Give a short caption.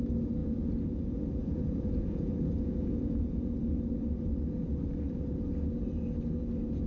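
Airliner cabin noise with the plane on the ground: a steady low rumble with an even engine hum, heard from inside the cabin.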